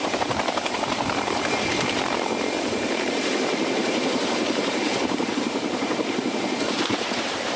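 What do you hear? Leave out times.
Helicopter flying low and close, its rotor blades beating in a fast, steady pulse over the loud whine and rush of the engine and downwash.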